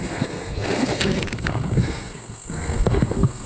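Handling noise from fishing gear being moved about: rustling of a fabric rod case and bag, with scattered knocks and a quick run of clicks about a second in, over a steady low rumble.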